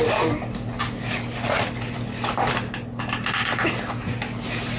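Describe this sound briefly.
Small cardboard box being handled and opened by hand.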